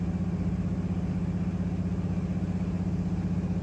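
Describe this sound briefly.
Single-engine floatplane's piston engine and propeller droning steadily, heard from inside the cabin, with a constant low hum that does not change pitch.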